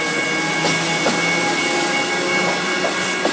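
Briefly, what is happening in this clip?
Comeng electric train passing over a level crossing. A rising motor whine comes as it gathers speed.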